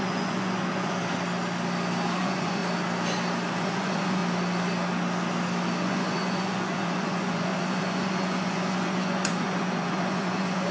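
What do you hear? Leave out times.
Steady machine hum with a low drone, like a kitchen fan or refrigeration unit running.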